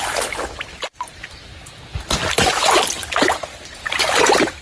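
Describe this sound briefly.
Water sloshing and splashing in a shallow muddy stream as someone wades and stirs through it.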